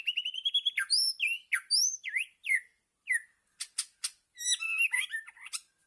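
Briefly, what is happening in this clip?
White-rumped shama singing: a varied run of short whistled phrases and chattering notes with brief pauses between them.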